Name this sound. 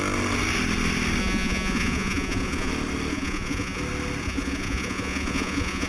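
motorcycle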